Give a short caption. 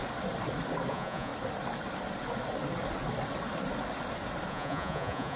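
Water of a forest waterfall and stream rushing steadily over rocks.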